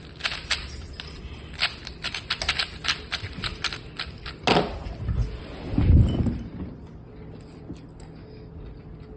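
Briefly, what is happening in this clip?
GAN 12 ui smart speedcube being turned fast by hand.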